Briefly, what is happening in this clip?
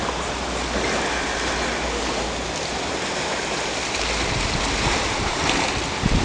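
Wind hissing steadily over the microphone, with a couple of heavier low gusts buffeting it, over sea water washing against the rocks at the foot of the cliffs.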